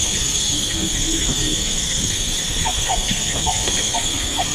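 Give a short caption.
Steady high-pitched drone of insects.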